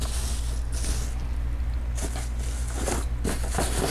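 Soft handling sounds of plastic-wrapped toy boxes being moved on carpet, with a few light taps late on, over a steady low hum.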